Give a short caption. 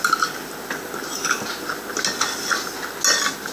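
A person chewing a mouthful of food close to the microphone, with scattered short sharp clicks and smacks.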